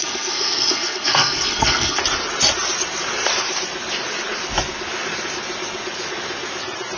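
A few sharp clicks and light knocks of things being handled, the loudest about a second in and the last around four seconds in, over a faint steady hum.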